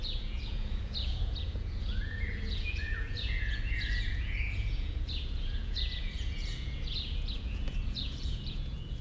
feathers, peacocks, doves, chickens